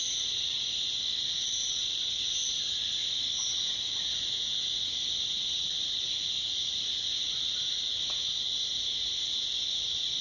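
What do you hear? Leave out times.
Tropical forest insect chorus at dusk: cicadas and crickets make a steady, continuous high drone.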